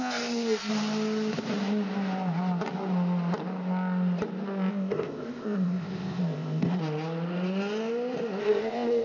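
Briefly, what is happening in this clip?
Hill-climb race car engines at full throttle, several cars in turn. The engine note climbs repeatedly through the gears and drops on lift-off and downshifts for the bends.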